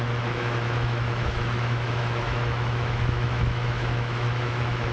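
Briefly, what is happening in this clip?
Drone propellers running with a steady low hum and a few faint higher tones, mixed with a rush of wind.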